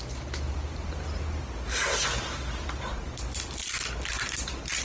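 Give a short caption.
Small plastic clicks and scrapes as a plastic seal is picked and pulled off a retractable mechanical eye pencil.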